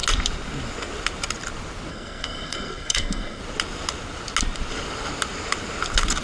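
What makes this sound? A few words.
fishing gear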